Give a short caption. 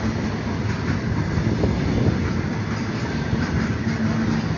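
BCNA covered-wagon freight train passing close by: a steady noise of steel wheels running on the rails.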